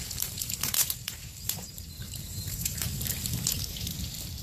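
Wood campfire crackling, with irregular sharp pops a few times a second.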